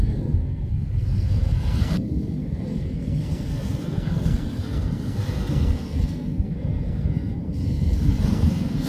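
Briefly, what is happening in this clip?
Wind rumbling on the microphone over the wash of waves along the shore.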